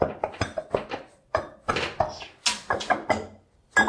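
Stainless steel cover of a Waukesha Universal 2 PD pump being worked off its studs: a rapid, irregular run of metal knocks and scrapes, then a sharper metallic clink that rings briefly about four seconds in.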